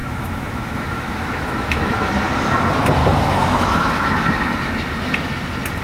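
Steady vehicle and traffic rumble that swells louder around the middle, then eases off again.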